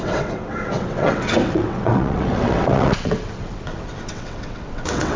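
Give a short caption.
Handling noise from fitting a metal hard drive cage into a wooden frame with plastic cable ties: a run of sharp knocks and clicks.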